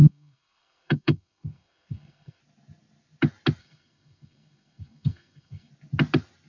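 A short hummed voice sound at the very start, then sharp clicks in close pairs three times, with a few softer single clicks between: a computer mouse being clicked.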